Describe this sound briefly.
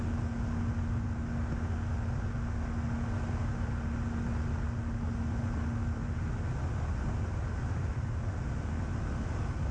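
Pipistrel Sinus motorglider in powered flight: its engine and propeller running at a steady drone with air rushing past, heard from a camera under the wing.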